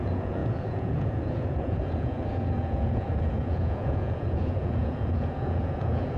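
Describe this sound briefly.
Gauge 0 model freight wagons rolling along the track, heard from on board: a steady rumble of metal wheels on rails, with a few light clicks.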